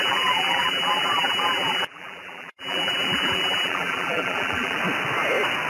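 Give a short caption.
Receiver audio from an Anan 8000DLE software-defined radio in upper sideband on the 20-metre band, retuned a little as it plays: a steady hiss of band noise with a thin high whistle and faint, garbled voices of distant stations.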